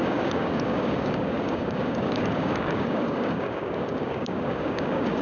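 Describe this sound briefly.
Mountain bike riding fast over a grassy dirt trail: a steady rush of tyre and wind noise on the bike-mounted camera's microphone, with small rattling clicks from the bike.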